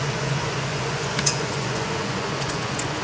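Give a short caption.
Steady low hum and hiss of a ship's machinery, like ventilation fans running, with a few faint clicks.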